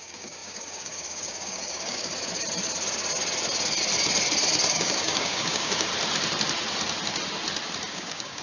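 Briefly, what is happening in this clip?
Live-steam G-scale model locomotive pulling freight cars: rapid steam chuffing and hissing with wheels clattering over the rails.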